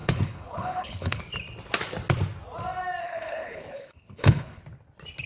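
Badminton rally in a large hall: sharp racket strikes on the shuttlecock, starting with a jump smash, among shoe squeaks and footfalls on the wooden court. The loudest strike comes about four and a half seconds in.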